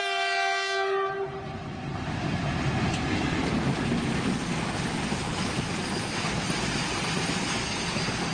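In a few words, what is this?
freight train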